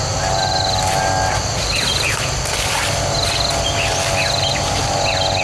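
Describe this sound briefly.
Steady high-pitched insect chorus with scattered short chirps.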